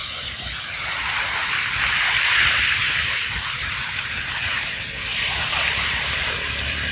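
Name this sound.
motor scooter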